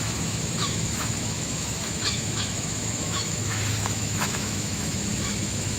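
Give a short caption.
Tropical forest ambience: a steady high-pitched insect drone.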